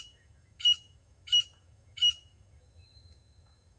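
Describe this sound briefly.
Grey francolin (desi teetar) hen calling.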